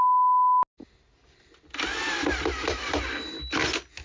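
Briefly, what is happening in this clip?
Cordless drill driving screws into wood in two bursts, each with a rising whine as the motor spins up.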